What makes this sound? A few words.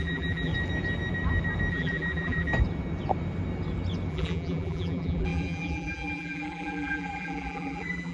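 electric train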